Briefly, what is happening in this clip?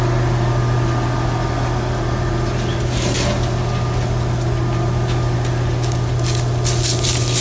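Pickup truck engine idling with a steady low hum.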